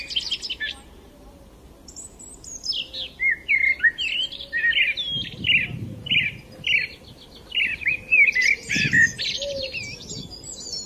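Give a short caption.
Birds chirping and singing: quick trills and short whistled phrases coming and going.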